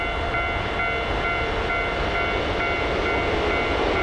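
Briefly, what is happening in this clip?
Diesel-hauled train of hopper wagons crossing a steel girder bridge, its rumble mixed with a river rushing over rapids.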